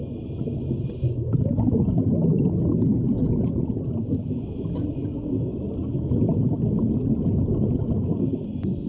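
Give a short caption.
Scuba diver breathing through a regulator underwater.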